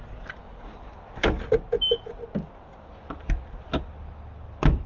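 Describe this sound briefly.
A pickup truck being refuelled at a fuel pump.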